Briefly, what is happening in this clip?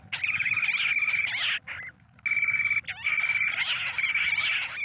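Bush quail calls played through a loudspeaker as a hunting lure: a dense, rapid chatter over a steady high whistling tone.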